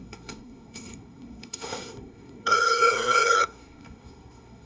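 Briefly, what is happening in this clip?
Ringback tone of an outgoing phone call, played through the phone's speakerphone.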